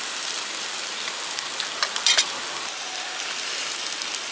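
Pork sizzling on a tabletop barbecue grill: a steady crackling hiss, with a few light clicks about two seconds in.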